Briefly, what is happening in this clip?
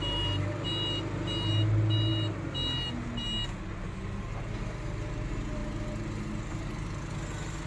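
Diesel engine of a JCB backhoe loader running under load, swelling in level a few times as it works.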